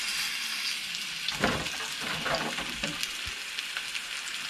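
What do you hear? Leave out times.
Whole pompano just laid in hot oil in a nonstick frying pan on high heat, frying with a steady sizzle.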